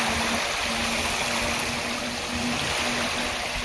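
Small waves lapping near the microphone, with wind buffeting it, under the faint steady drone of a Sea-Doo jet ski engine running far out on the water.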